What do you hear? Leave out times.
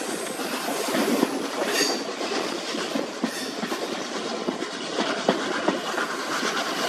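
Railway carriage running along the line: a steady rumble with the wheels clattering over the rail joints.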